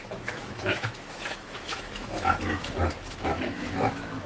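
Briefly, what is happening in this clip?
Domestic pigs snuffling and chewing as they feed on cassava peelings, with many short wet clicks and smacks.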